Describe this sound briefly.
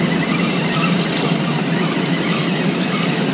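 Low, steady background noise aboard a small boat on calm water, with no distinct single event standing out.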